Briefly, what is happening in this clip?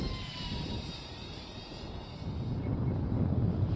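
3D-printed radio-controlled model of the Ligeti Stratos flying overhead, its motor and propeller whine gliding up and down in pitch as it passes.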